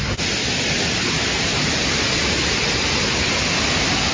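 Steady rushing of water in a nearby forest stream, an even hiss with no break except a momentary dropout about half a second in.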